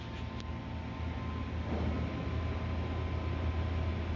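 Welding machine running with a steady low hum, growing a little louder about two seconds in.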